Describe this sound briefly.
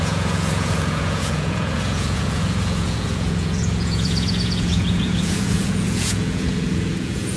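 Outdoor background: a steady low hum.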